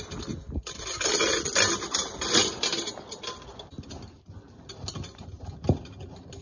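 Flexible corrugated metal exhaust pipe being handled and fitted onto a diesel heater's exhaust port: rustling metal scraping with light clinks, loudest about one to two seconds in, then scattered quieter clicks.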